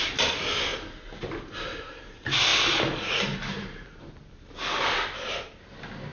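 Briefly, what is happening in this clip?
Hard breathing under heavy load.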